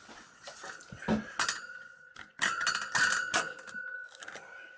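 Clattering metallic clinks and rattles as things are handled close by, thickest from about one to three seconds in, with a ringing tone that lingers and fades out near the end.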